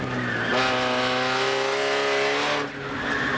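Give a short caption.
Car engine heard from inside the cabin while driven hard through an autocross course: it revs up and falls back again and again under hard acceleration, lifts and braking, with the tyres squealing at times.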